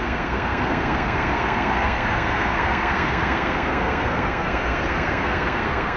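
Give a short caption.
Steady vehicle noise.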